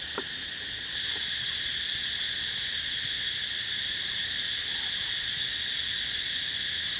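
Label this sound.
insects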